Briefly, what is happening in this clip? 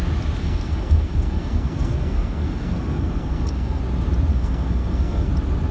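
Steady low rumble of a car driving on a wet road, heard from inside the cabin, with a few faint ticks now and then.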